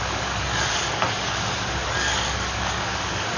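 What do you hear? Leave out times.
A hand spreader scraping body filler across a car door panel.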